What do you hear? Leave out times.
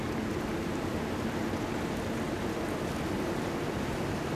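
Toyota 4Runner driving slowly along an off-road trail: the engine running under steady tyre and road noise, with wind noise on the microphone.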